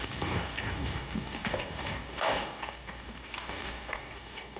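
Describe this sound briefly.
Close-up chewing of dakgangjeong, crispy sweet fried chicken, with scattered crisp crunches.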